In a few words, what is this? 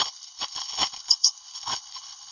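computer mouse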